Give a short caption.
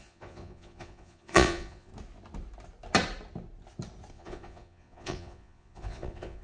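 Plastic flap of a Ferplast Swing dog door pushed by hand and swinging, clacking against its frame in a series of irregular knocks, a few of them much louder than the rest.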